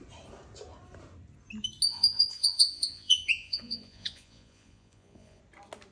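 Baby macaque giving a rapid run of about a dozen short, high-pitched squeaking calls over two and a half seconds, a few of them dropping in pitch, as in a fretful infant cry.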